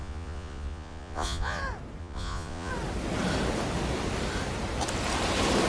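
A woman's short sobbing gasp about one and a half seconds in, then sea water lapping and sloshing, growing louder from about three seconds in.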